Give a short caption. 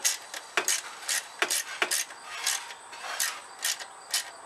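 Ratchet wrench clicking in quick runs of pawl clicks as it tightens the nut on a riding mower's steering shaft, seating a new steering bushing.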